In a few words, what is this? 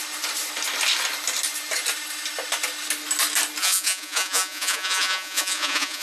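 planer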